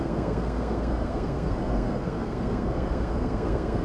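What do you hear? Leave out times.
A car driving on a wet road, heard through a dashcam: a steady low rumble of engine and tyre noise with some wind.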